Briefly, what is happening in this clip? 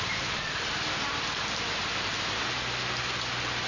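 Small bulldozer's diesel engine running steadily while it pushes dirt and stone, its low note shifting a few times, under a steady hiss of rain.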